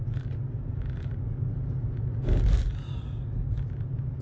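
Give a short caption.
Steady low rumble of a car's road and engine noise heard from inside the cabin while driving at highway speed.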